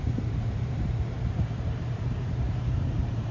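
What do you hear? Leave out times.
Motor yacht engines running with a low, steady rumble under a faint hiss, as the yacht manoeuvres at low speed and churns up its wake.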